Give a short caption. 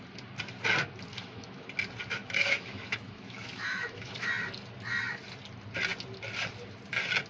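A bare hand mixing raw prawns into a wet spice paste on a steel plate: irregular wet rubbing and squishing strokes of hand and prawns against the metal.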